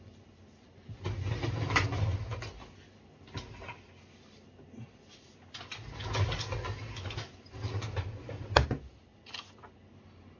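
Cardboard phone box and a paper receipt being handled and unfolded close to the microphone: several bursts of rustling and handling noise, with a sharp click near the end.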